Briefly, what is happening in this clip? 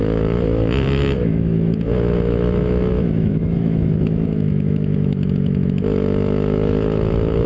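Dirt bike engine revving up and down through the gears, its pitch climbing and dropping repeatedly.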